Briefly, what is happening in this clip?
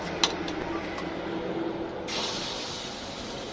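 Light clinks and taps of dishes and cutlery.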